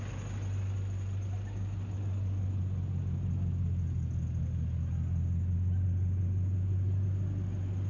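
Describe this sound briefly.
Bugatti Chiron Sport's quad-turbo W16 engine running steadily at low revs while the car rolls slowly.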